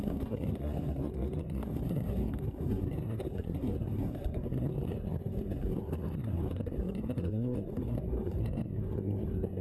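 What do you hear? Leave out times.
2010 Ford Taurus SHO's twin-turbo EcoBoost V6 through a custom cat-back exhaust while driving, with heavy wind buffeting on the microphone. The exhaust note holds steady under way.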